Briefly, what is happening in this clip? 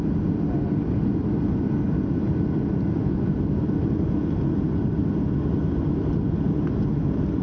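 Steady cabin noise of a Boeing 737-500 rolling along the ground after landing: the CFM56-3 jet engines and the rumble of the roll, heard from a window seat by the wing. A faint, steady high whine sits above the deep rumble.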